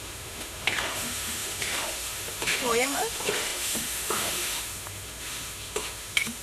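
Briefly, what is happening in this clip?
Beef liver stir-frying in a wok.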